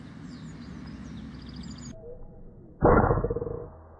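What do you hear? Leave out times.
Small birds chirping and calling over a faint outdoor background.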